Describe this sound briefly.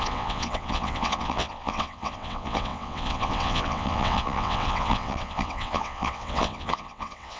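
Kona Process 134 mountain bike riding a dirt singletrack: a rushing noise of tyres rolling over dirt and rocks, full of rapid clicks and rattles from the chain and frame.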